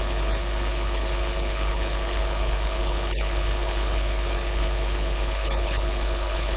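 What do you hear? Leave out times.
Steady electrical mains hum and buzz with a constant hiss, and a couple of faint ticks.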